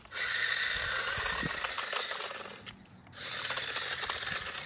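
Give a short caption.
Nonorytloo kids' RC toy motorcycle driving, its small electric motor and plastic wheels whirring and grinding over concrete. The sound swells and fades in stretches.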